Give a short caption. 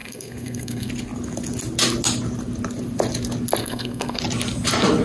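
An African grey parrot and a cockatoo cracking pine nut shells with their beaks.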